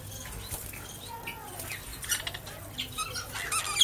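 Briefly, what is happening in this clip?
A flock of budgerigars chirping and chattering.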